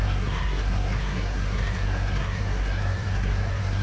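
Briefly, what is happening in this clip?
Branson 3725H compact tractor's diesel engine running steadily as the tractor drives across gravel with a log on its loader's pallet forks.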